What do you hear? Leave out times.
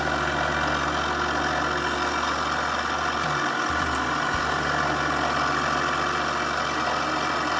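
Wood lathe running steadily, spinning an acrylic duck call insert while it is wet sanded by hand.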